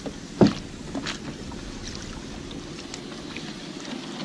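Small wooden-decked boat on flooded paddy water: one sharp knock on the boat about half a second in, a few lighter taps, then a steady low hum with water noise as the boat is poled along.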